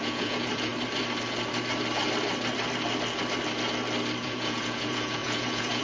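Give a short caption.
WEN 4225 floor drill press running steadily, its 3/8-inch cobalt bit cutting through hot-rolled steel with a continuous motor hum and the grating of chips being cut.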